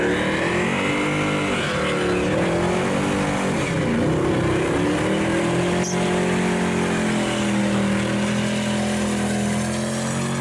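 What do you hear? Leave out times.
Mercedes-Benz car engine revving hard during a smoky burnout, its pitch wavering up and down, while the spinning rear tyres give a continuous hiss.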